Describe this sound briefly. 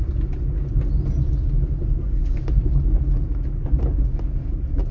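Car cabin noise while driving slowly over an unpaved dirt street: a low engine and tyre rumble with many short knocks and rattles from the body and suspension over the bumps.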